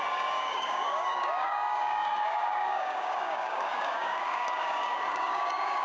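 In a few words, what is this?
crowd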